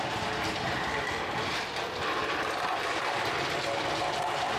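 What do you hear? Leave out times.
Raymond long-fork electric pallet jack driving over concrete.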